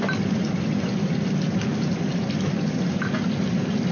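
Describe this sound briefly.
Steady low rushing noise from a gas wok burner with a pan of coconut soup simmering on it. Liquid pours as the soup is ladled from the wok into a ceramic bowl, with a few light clinks of the metal ladle.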